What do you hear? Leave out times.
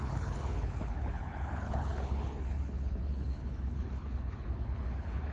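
Road traffic: cars driving past on the overpass road alongside.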